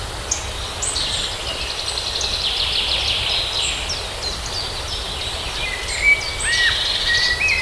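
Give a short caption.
A chorus of animal calls.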